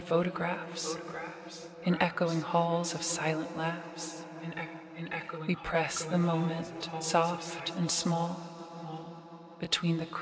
Speech > Solo speech
Memories Poem
A short poem about memories